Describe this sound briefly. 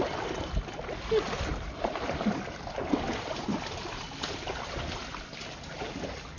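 Feet splashing and wading through ankle-deep standing water, a run of irregular splashes and sloshes.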